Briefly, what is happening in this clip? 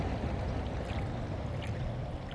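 River water running and lapping.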